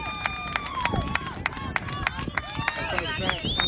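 Spectators and teammates cheering and calling out after a base hit, several voices overlapping, with scattered hand claps; one high call rises and falls near the end.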